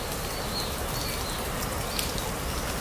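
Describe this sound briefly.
Looped stock nature ambience: many small birds chirping in short, quick arched notes over a steady background hiss.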